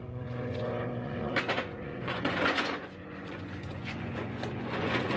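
A portable wheeled grill is tipped onto its wheels and rolled over asphalt, rattling and clattering, over the steady drone of an idling engine.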